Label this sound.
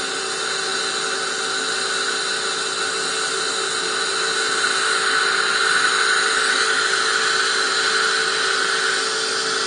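dental suction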